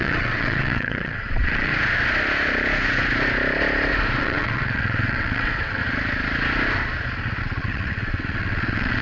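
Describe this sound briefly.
Enduro dirt bike engine running under way on a muddy trail, heard from the rider's helmet, with a few sharp knocks from the bike over bumps.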